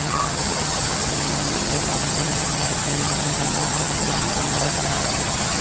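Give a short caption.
Steady, high-pitched insect chorus with no breaks, carrying evenly over a quiet outdoor background.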